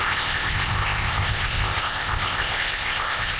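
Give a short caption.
Masala-coated anchovies sizzling steadily in shallow oil on a cast-iron dosa tawa, a continuous frying hiss.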